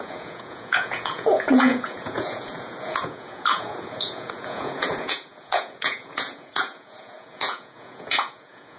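A baby's hand patting and slapping the bathwater, a series of short, sharp little splashes that come louder and closer together, about two a second, from a little past the middle.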